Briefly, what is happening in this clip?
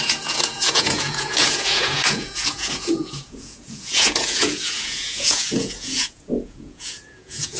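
Paper pages of a handmade traveler's notebook being turned by hand, rustling and flapping with light taps and soft clicks.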